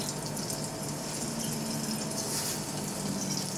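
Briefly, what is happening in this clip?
Banana pieces frying in a pan of hot oil: a steady sizzle.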